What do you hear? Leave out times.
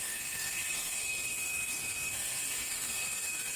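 Bench grinder fitted with an abrasive cut-off disc, cutting into a thick steel plow-disc blade: a steady grinding hiss of metal against the wheel.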